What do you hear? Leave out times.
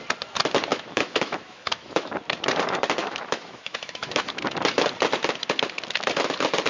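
Fireworks display: dense, continuous crackling and bangs from bursting shells and rising comets.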